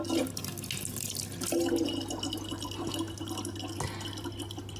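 Thin stream of water from a tap running steadily into the neck of a plastic water bottle, trickling and splashing.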